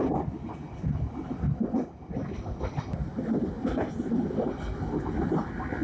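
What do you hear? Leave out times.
Passenger train running along the track, heard from inside its rear vestibule: steady running noise with irregular clattering knocks from the wheels and carriage.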